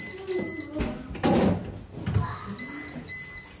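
Plastic drawers and shelves of a built-in upright freezer being handled. There is a knock at the start, another about a second in, and a louder rattling scrape about one and a half seconds in. The freezer's alarm sounds in short high-pitched beeps, a pair at the start and another pair near the end.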